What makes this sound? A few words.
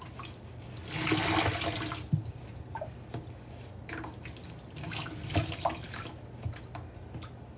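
sponge squeeze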